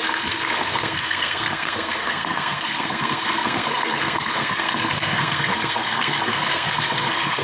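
Rice puri (pathal) deep-frying in hot oil in a pan, the oil bubbling with a steady hiss and crackle.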